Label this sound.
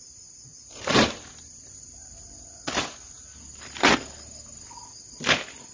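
branch snapping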